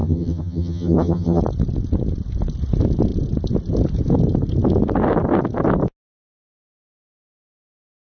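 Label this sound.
wind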